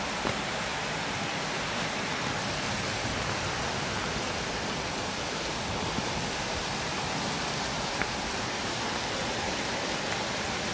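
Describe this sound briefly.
Heavy rain falling as a steady hiss.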